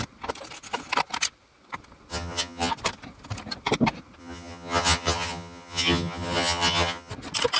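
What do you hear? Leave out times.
Irregular small clicks, scrapes and rustles of hands and a screwdriver working inside an Aiwa AD-3150 cassette deck's metal chassis, pushing wires aside around the motor.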